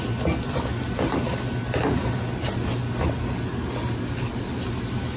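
Wooden spoon stirring sautéed vegetables in a granite-coated nonstick pan, with a handful of short scrapes and knocks of the spoon against the pan over a steady low hum.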